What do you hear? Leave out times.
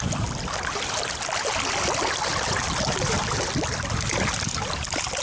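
Wind buffeting the microphone in uneven gusts over the steady rush of river water.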